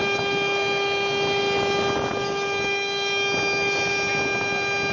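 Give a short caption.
HSD electric spindle of a CNC router running at constant speed with a steady high-pitched whine while its bit routes grooves into a wood panel. Under the whine is a rushing cutting noise that swells and eases as the head moves along the board.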